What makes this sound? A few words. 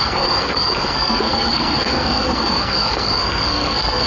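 rooster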